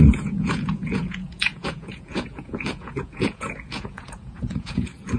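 A person chewing a mouthful of coleslaw close to the microphone: soft crunching and wet clicks a few times a second. A short, loud hummed "mm" comes just after the start.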